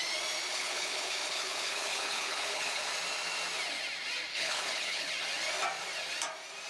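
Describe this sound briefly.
Go-kart front suspension being flexed.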